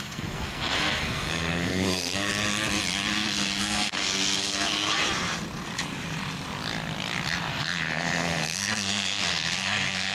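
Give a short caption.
Motocross bike engines revving hard on a dirt track, their pitch climbing and dropping again and again as the riders accelerate, shift and back off, with more than one bike heard at times.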